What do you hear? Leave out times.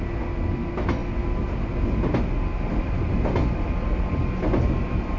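Inside a JR West 105 series EMU motor car at speed: the MT55A traction motors whine at a steady pitch over the rumble of the running gear. Wheels clack over rail joints again and again.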